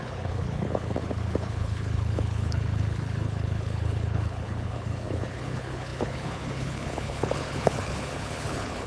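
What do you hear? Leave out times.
Motorcycle engine running low and steady, with wind rushing over the microphone while riding.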